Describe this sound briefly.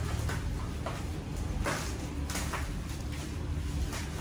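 Knocks and bumps of a 360 photo booth's heavy round metal base being handled and pulled out of its padded carrying case.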